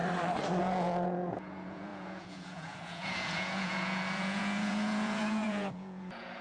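Rally cars at full throttle on a tarmac stage. A Ford Focus WRC's engine passes close by and breaks off abruptly about a second in. Then a Renault Clio rally car's engine approaches, its note climbing steadily in pitch until it stops abruptly near the end, leaving a quieter engine sound.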